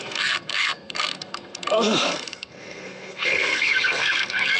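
Large Penn Spinfisher VI 8500 spinning reel working under the strain of a hooked bull shark: irregular bursts of gear and drag ratcheting and whirring, the longest near the end.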